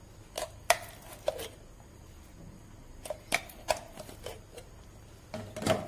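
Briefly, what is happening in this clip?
A spoon and a wooden spatula knocking and scraping against a frying pan while mayonnaise is dropped into thick, creamy pasta: a scatter of short, sharp clacks.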